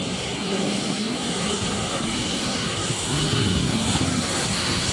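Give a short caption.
Cessna Citation Mustang's twin Pratt & Whitney PW615F turbofans running at taxi power as the jet taxis.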